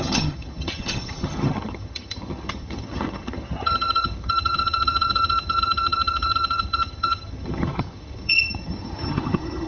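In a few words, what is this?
rework station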